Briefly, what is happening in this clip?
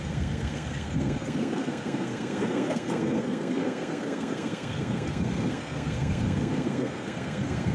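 Fire truck engine running steadily at idle, a low even hum, while its pump feeds the hoses.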